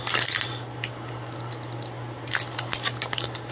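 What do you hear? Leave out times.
Clear plastic wrapping crinkling and clicking in scattered short bursts as fingers pick at it, over a faint steady low hum.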